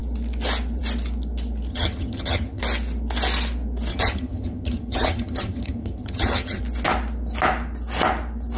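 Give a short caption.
Cabbage being shredded with a handheld cabbage slicer scraped across the head, in soft, uneven rasping strokes.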